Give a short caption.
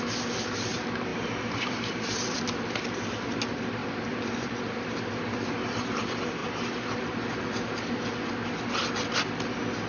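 Paper panels being handled, rubbed and pressed down onto a card base: scattered short scrapes and rustles of card stock, with a faint steady hum underneath.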